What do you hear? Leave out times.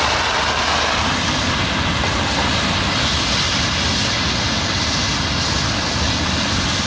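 Duck pieces sizzling loudly in hot oil on a large tawa as they are tipped in and stirred with a spatula.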